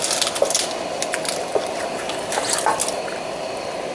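Wet cardoon stalks rustling and squishing as they are handled in a colander and dropped into a pot of boiling water, with a few light knocks, the sharpest about three seconds in. The pot bubbles steadily underneath.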